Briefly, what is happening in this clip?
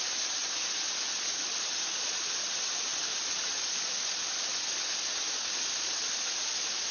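Small waterfall cascading down a rocky gorge: a steady, unbroken rush of falling water, bright and hissing.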